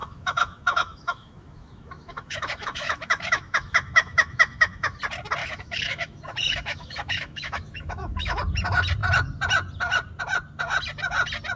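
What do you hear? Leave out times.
Partridges calling.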